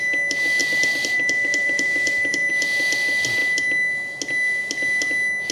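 Mycoolman CCP60 fridge freezer's control panel beeping as the temperature button is held and the setpoint steps down toward 2 degrees: a steady high beep tone with quick ticks several times a second.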